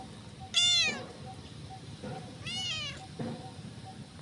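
Ginger tabby cat meowing twice, high-pitched: a loud meow about a second in and a softer one near the three-second mark.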